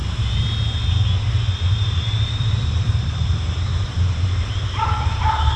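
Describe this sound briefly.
Wind rumbling on the microphone, with the faint, wavering high whine of a small quadcopter's motors as it hovers overhead.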